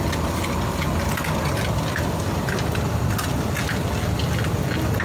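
Raccoons feeding: faint, irregular small clicks and crunches as they eat and paw at the food, over a low steady hum.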